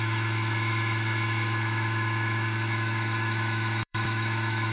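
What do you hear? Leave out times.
Hot air rework station blowing steadily onto a surface-mount tuner IC to melt its solder for removal: a steady low hum with an even rush of air.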